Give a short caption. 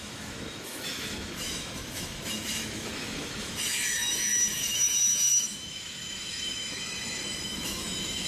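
Freight cars of a slow-moving freight train rolling past, their steel wheels squealing against the rails over a low rumble.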